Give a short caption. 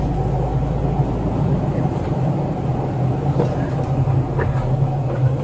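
Police patrol car driving, its engine and road noise heard from inside the cabin as a steady low hum, with a few sharp knocks.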